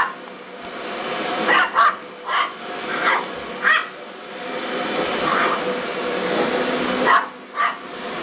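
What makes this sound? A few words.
dog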